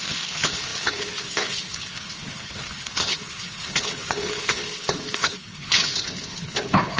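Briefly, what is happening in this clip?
Shredded squid stir-frying in a wok: hot oil sizzling while a metal spatula scrapes and knocks against the pan.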